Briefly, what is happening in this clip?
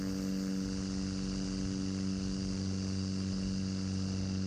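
Light aircraft's piston engine and propeller (Inpaer Conquest 180) running at low taxi power.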